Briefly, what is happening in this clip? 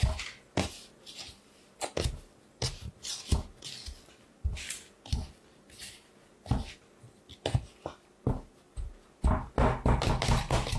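Kinetic sand being packed into a cup with a wooden tamper: a long series of short, soft thuds.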